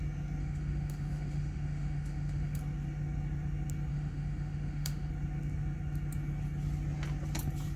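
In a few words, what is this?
lock pick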